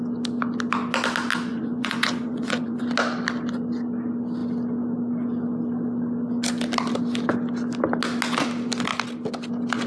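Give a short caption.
Stiff clear plastic blister packaging being pried open and handled, crackling and snapping irregularly.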